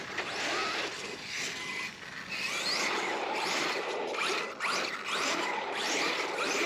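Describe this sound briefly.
Arrma Kraton 8S RC truck running on 8S LiPo at full power: its brushless motor whines up and down in pitch as it repeatedly accelerates hard and backs off, over a steady rush of drivetrain and tyre noise.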